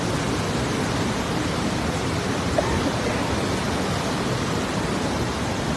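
A muddy flood torrent of a swollen mountain river rushing and churning past in a steady, loud wash of water noise.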